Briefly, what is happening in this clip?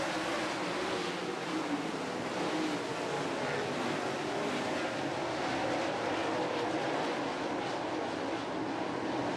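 A field of oval-track race cars running together at speed, several engines at once, loud and steady, their notes rising and falling as cars go past.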